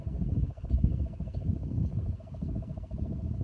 Frog croaking in the beach of Jericoacoara, Ceará, Brazil.
Beach, Brazil, Croaking, Frog